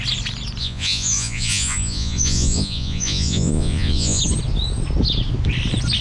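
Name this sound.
birds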